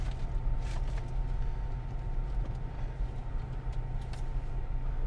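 A car running, heard from inside the cabin: a steady low rumble with a faint steady hum above it.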